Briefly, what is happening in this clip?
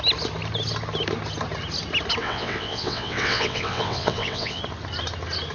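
Ducklings peeping constantly in short, high notes while pecking at feed in a stainless steel bowl, their bills tapping and clicking sharply on the metal.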